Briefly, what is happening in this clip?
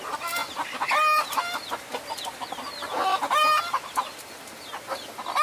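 Domestic chickens clucking and squawking, many short calls overlapping throughout.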